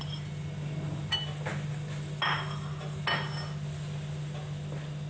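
Small glass bowl clinking lightly against another dish three times as spices are tipped out of it, the loudest clink about halfway through.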